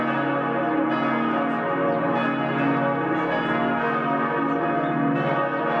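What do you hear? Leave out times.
Full peal of several church bells ringing together, their tones overlapping in a continuous, unbroken peal.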